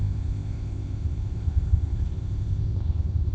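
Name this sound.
boat engine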